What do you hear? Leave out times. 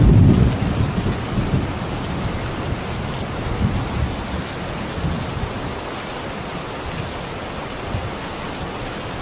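Steady rain falling, with low rumbles that swell and fade.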